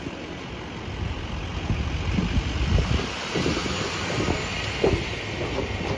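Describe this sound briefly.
City street traffic noise around an articulated New Flyer XD60 bus running at the curb.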